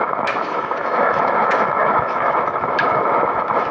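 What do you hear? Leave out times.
Plastic side cover of an HP Deskjet 930c printer being pried loose by hand.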